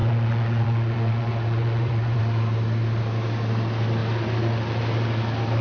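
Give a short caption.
Helicopter running steadily on the ground: a constant low drone with a rushing noise over it, unchanging throughout.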